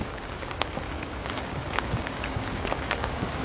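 Steady outdoor hiss with scattered light ticks and taps, the patter of a forest floor covered in dry leaves.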